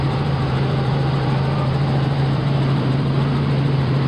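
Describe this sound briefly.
Helicopter in flight heard from inside the cabin: a loud, steady drone of engine and rotor with a strong low hum.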